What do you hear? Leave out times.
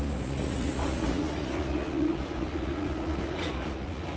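Em-501 metro train accelerating out of a station, heard inside the car: the traction motors' whine climbs steadily in pitch over a constant rumble of the wheels on the rails.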